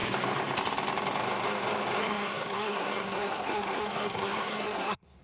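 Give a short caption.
Cutaway small single-cylinder engine running without oil, a rapid, even mechanical clatter from a connecting rod so worn that it knocks against the crankshaft.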